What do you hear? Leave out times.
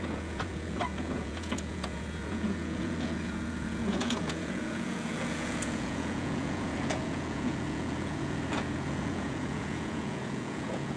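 Excavator's diesel engine running and working its hydraulics, the engine note shifting as it takes load. Scattered sharp knocks and clanks come as the bucket swings over and dumps manure and straw into the tipper lorry's steel body.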